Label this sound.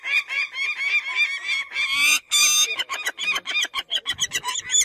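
falcon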